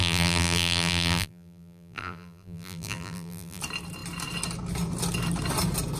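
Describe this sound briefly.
Hot oil sizzling and crackling around chicken pakoras deep-frying in an iron kadai, a dense patter of fine crackles.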